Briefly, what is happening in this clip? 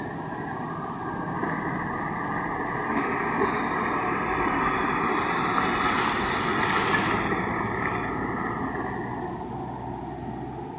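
A loaded Tata truck's diesel engine and tyres passing close by.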